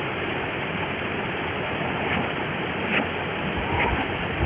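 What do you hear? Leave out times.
Steady outdoor background noise by a slow stream, an even hiss.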